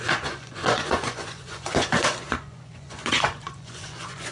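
A dull knife sawing and tearing through the taped seam of a cardboard shipping box, in a series of short, sharp rips and crackles; the blade is too blunt to cut cleanly.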